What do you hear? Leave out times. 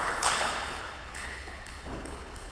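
Celluloid-type table tennis ball being struck by bats and bouncing on the table in a rally: many quick sharp clicks, several with a short high ping as the ball bounces.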